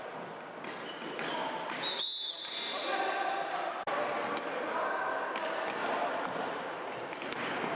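Ball hockey play on a gym's hardwood floor: sticks and the ball knocking and clattering over and over, with players' voices echoing in the hall.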